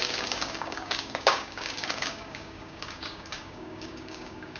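Foil pouch of icing crinkling and crackling as it is handled and worked open, dense for the first two seconds or so, then fainter.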